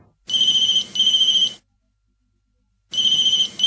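Mobile phone ringing with a high, steady trilling ring tone: two double rings, the second about a second and a half after the first.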